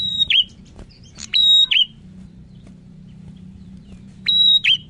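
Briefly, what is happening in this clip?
Caged tailorbird (prenjak) calling over and over.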